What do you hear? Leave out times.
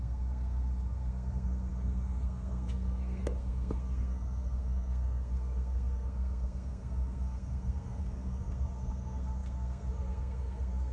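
Cabin noise of a CRJ-700 regional jet rolling out and taxiing after landing: a steady low rumble with a hum of steady engine tones from its idling rear-mounted GE CF34 turbofans.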